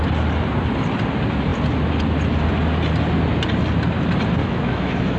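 Steady rumble of wind buffeting a camera microphone carried on a moving bicycle, mixed with road traffic noise.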